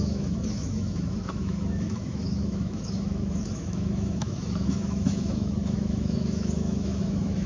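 Steady low motor hum, like a running engine, with short high chirps that dip and rise, repeating about once a second.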